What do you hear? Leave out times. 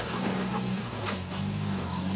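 Jeep Wrangler engine running at crawling speed over rock, its note rising and falling in steps as the throttle is worked, with a few sharp knocks.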